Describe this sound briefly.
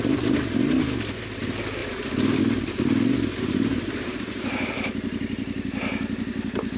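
Yamaha Ténéré 700's parallel-twin engine running under the rider over a rocky track, the revs rising and falling with the throttle.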